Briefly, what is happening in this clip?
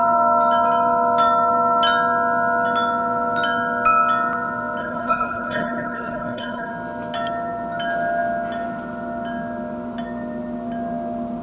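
Large wind chime with long gold-coloured metal tubes, struck by its central wooden striker, ringing in long overlapping tones.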